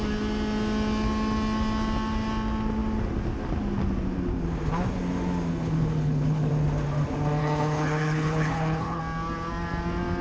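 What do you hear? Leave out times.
Race car engine heard from inside the cockpit, pulling hard.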